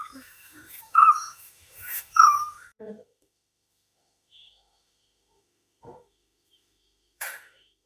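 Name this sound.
animal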